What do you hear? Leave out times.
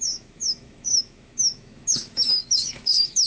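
Eastern kingbird nestlings begging.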